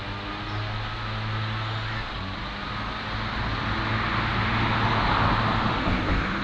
桃米橋, Puli Township - Birdsong
Traffic Sound, Birdsong, Dogs barking, Next to the stream
Puli Township, 桃米巷68號, 29 April 2015